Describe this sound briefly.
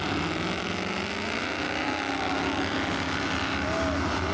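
Offshore racing powerboats accelerating hard past one after another, their loud engine notes rising and falling as each goes by. Beneath them runs a steady rush of wake and spray.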